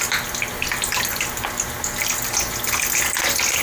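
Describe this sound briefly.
Soy sauce poured in a thin stream into a pan of simmering pork hock broth: faint trickling with small irregular bubbling pops and drips.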